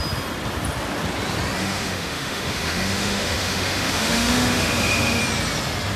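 A bus driving past, with a whine that rises and falls in pitch over road noise and grows loudest about four and a half seconds in.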